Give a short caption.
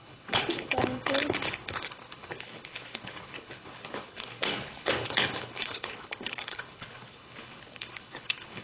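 Poker chips clicking irregularly as players handle their stacks at the table, with faint voices murmuring in between.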